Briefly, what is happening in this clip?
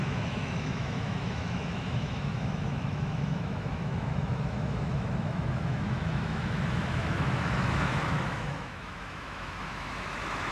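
Airbus A320 jet engines at taxi power, a steady rumble with a hissing whine as the airliner rolls past.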